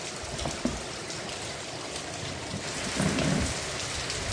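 Heavy rain falling on a flooded paved street, a steady hiss of drops on running water that grows louder about three seconds in.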